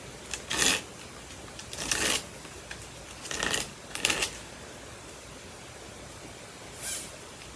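Cut end of a heavy-duty plastic zip tie scraped across a sheet of 50-grit sandpaper in about five short, separate strokes, knocking the sharp points off the end.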